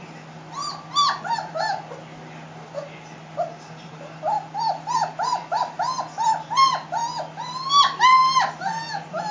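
Three-week-old German Shepherd puppy whimpering and yipping in short high cries: a few about half a second in, then a steady run of them at about three a second through the second half.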